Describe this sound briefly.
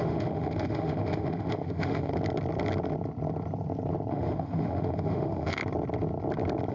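Steady wind and road rumble on the microphone of a camera riding on a moving bicycle, with a few faint clicks or rattles.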